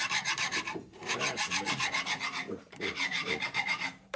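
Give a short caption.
A large hand file rasping in quick back-and-forth strokes, cleaning up the edge of a shaft. The strokes come in three runs with short pauses between them.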